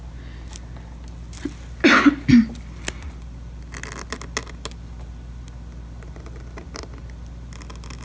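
A person coughs once, briefly, about one and a half seconds in; this is the loudest sound. After it come faint scratches of a pointed calligraphy dip-pen nib on paper as a letter is written.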